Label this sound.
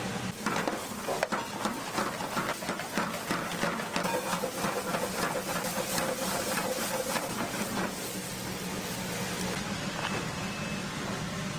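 knocking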